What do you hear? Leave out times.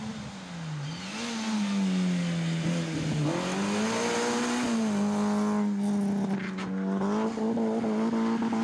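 Rally cars on a gravel stage, engines revving hard and climbing in pitch. The note drops at each gear change, several times over, as the cars pass and pull away.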